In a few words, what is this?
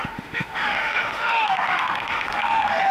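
shouting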